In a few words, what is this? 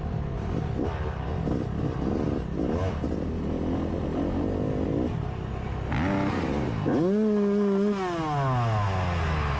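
dirt bike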